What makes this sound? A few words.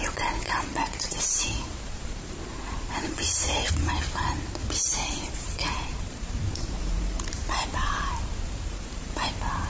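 whispering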